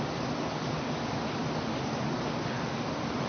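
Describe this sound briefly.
Steady hiss of background noise, with no other sound standing out.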